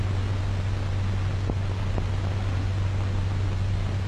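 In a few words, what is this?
film noise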